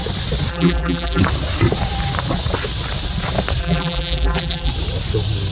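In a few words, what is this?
outdoor ambience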